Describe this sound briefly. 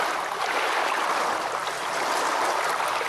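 Flowing water.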